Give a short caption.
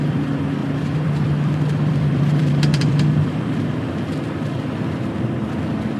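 Lorry's diesel engine and road noise heard from inside the cab while driving, the engine note shifting up and down several times as the revs change.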